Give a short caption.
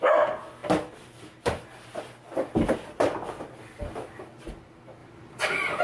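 Irregular knocks and thuds of a small basketball bouncing and of feet moving on a hardwood floor during a mini-basketball game.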